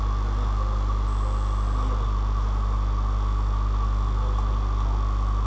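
Steady low electrical hum with a thin, constant high-pitched whine above it, and a second high tone that comes in briefly about a second in: the background noise of the recording setup, with no voice.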